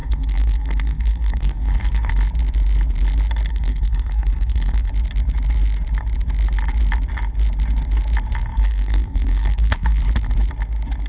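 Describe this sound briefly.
Wind buffeting the camera microphone: a steady, heavy low rumble with no clear engine note.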